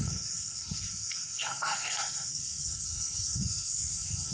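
Steady high-pitched chorus of insects buzzing outdoors, with a couple of brief chirps about one and a half seconds in and a few soft low thumps.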